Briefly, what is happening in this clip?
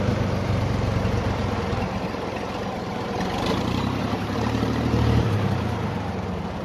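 Diesel engine of a loaded xe cày farm tractor-truck running.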